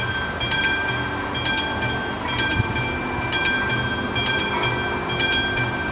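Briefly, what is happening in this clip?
Electromechanical level-crossing warning bell on an AŽD 71 crossing signal, ringing continuously with rapid, even strokes, each stroke ringing on. It is warning of an approaching train.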